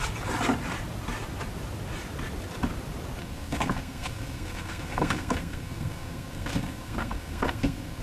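Cardstock being handled and folded: scattered soft rustles and light taps of paper, with one sharper snip of scissors about seven and a half seconds in.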